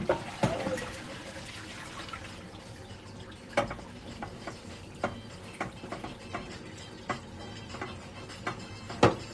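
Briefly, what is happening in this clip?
Kitchen work: a steady hiss with scattered light clicks and knocks of utensils and dishes.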